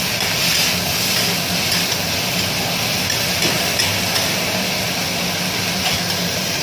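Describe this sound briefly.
Food frying on a steel teppanyaki griddle: a steady sizzle under the scraping and clattering of two metal spatulas on the hot plate.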